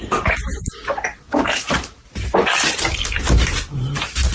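A sick cat retching, a series of irregular wet heaves and splashes as it brings up liquid. It is trying to vomit out something it ate, which the owner takes for poisoning.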